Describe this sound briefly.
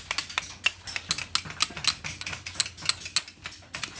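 Steel chisels struck with mallets on stone blocks, making a dense, continuous stream of sharp tapping that keeps up without a break.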